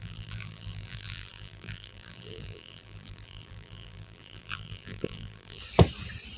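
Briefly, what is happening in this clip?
Wooden boards of a small coil frame being handled and fitted together: faint scraping and a few light clicks.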